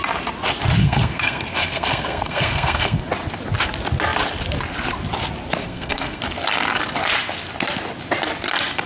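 Hockey sticks and a ball clacking on pavement during street play: a run of irregular sharp knocks and clacks.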